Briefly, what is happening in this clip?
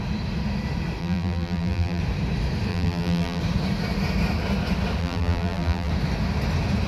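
Empty coal hopper cars of a CSX freight train rolling steadily past on the track, a continuous low wheel-on-rail noise.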